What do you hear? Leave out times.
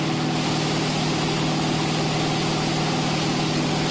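Towboat's engine running steadily at a constant speed, under an even rush of churning wake water.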